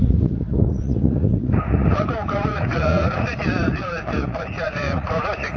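A voice over a radio speaker, thin and narrow-band, comes in sharply about two seconds in and keeps talking: an air-band radio call. Under it a low, uneven rumble runs throughout.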